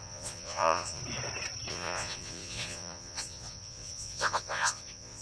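Insects drone steadily at a high pitch. An unidentified animal gives a wavering call about a second in and two short calls near the end.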